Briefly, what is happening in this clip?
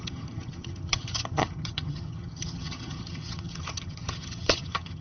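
Tape being wrapped around an insulated copper line set and drain hose at a wall penetration: scattered crinkling and crackling of the tape.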